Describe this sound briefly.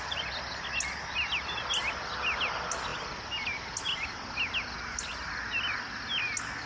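Dawn chorus of birds chirping, with many short high chirps.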